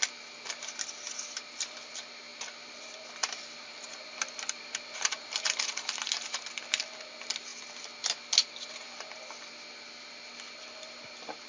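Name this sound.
paper punch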